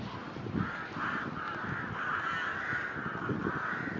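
Rooks cawing at their nesting colony in spring. Several birds give harsh caws that overlap into an almost unbroken chorus from about a second in.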